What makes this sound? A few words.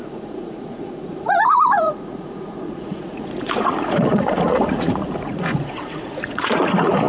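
canoe paddle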